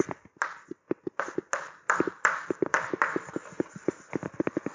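Chalk writing on a blackboard: quick taps of the chalk against the board, several a second, with short scratchy strokes between them.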